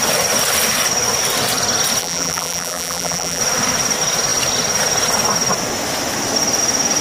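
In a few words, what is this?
insect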